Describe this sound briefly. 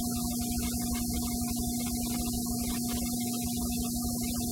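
A steady electrical hum with two unchanging tones, one low and one higher, over a constant faint hiss. Nothing else is heard.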